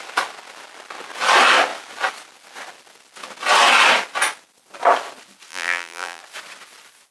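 Utility knife drawn through an EVA foam floor mat along a straightedge: two long slicing strokes, with a few sharp clicks and knocks between them.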